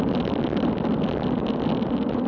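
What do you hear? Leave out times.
Wind rushing over a bicycle-mounted action camera's microphone, with tyre noise on asphalt, as a road bicycle descends at about 20 to 35 mph.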